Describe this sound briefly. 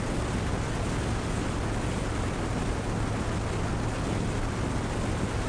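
Harley-Davidson V-twin motorcycle cruising steadily at highway speed. A constant low engine drone sits under heavy wind rush on the microphone.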